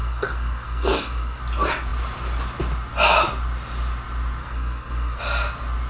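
A man's faint breaths, four short ones, the loudest about three seconds in. Under them runs a low, evenly pulsing hum.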